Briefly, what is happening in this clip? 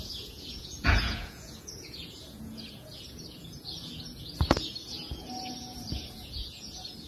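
Many small birds chirping steadily from the surrounding trees, a dense scatter of short high chirps with a few lower whistled notes, and occasional soft low thumps.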